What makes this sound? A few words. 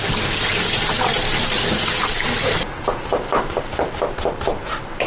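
knife chopping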